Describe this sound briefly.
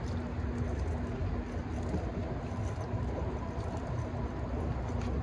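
Steady low rumbling noise of the river around a boat.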